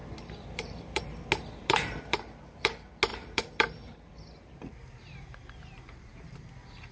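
A claw hammer strikes a nail into a wooden batten in about nine quick blows, starting about half a second in. One blow near the middle rings on briefly.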